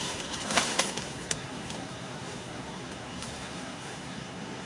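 Steady outdoor background noise with two sharp clicks about half a second in, and a few faint short chirps.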